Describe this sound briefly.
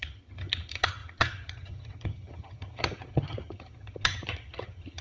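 Irregular clicks and taps of hard plastic as fingers pry at and handle the clip-together segments of an L.O.L. Surprise toy ball.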